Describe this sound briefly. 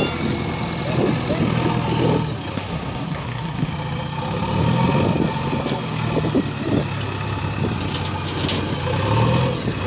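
JCB 3DX backhoe loader's diesel engine running, its revs rising and falling several times as the loader arm lifts and tips the bucket.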